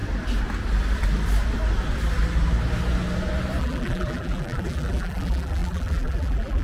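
City street traffic noise: a steady rumble of vehicles on the road, with wind buffeting the microphone.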